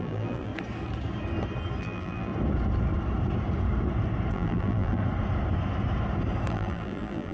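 Small boat's engine running steadily while the boat is underway, a low rumble that gets louder about two and a half seconds in.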